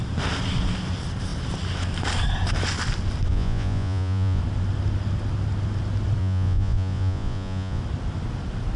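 Wind buffeting the microphone as a steady low rumble, with a few sharp knocks a little over one and a half seconds in.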